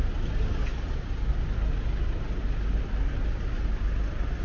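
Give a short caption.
Steady low rumble of outdoor city ambience, with no single distinct event standing out.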